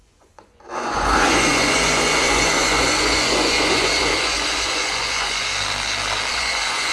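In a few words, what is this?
car polisher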